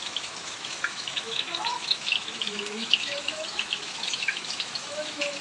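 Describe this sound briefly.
Battered chicken pakoda deep-frying in hot oil in a kadai: a steady sizzle full of small crackling pops.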